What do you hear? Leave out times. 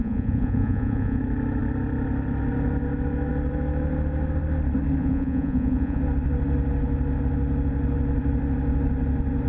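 Suzuki Inazuma GW250's 248 cc parallel-twin engine running under way. Its pitch rises slowly and drops back several times over a steady low rumble.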